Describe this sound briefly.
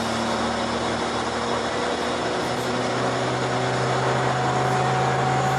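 Turbocharged Toyota Avanza's 2NR-VE four-cylinder engine droning under load.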